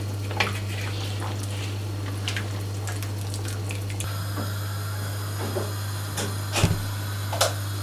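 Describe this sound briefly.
Broth dripping and a utensil clicking a few times against the cast-iron kazan as boiled pork knuckles are lifted out of the pot, over a steady low hum.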